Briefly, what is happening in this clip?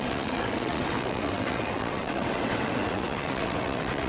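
BNSF double-stack intermodal train passing, led by GE diesel locomotives.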